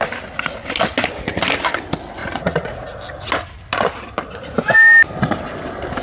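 Skateboard wheels rolling on concrete, broken by a string of sharp wooden clacks and knocks from the board: tail pops, the deck slapping the concrete and the wheels landing. A brief high-pitched squeal sounds about four and a half seconds in.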